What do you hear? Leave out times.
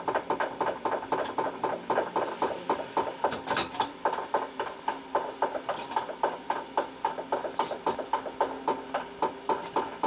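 Roller coaster car climbing the lift hill.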